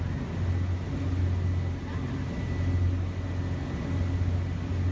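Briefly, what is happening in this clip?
Passenger ferry under way.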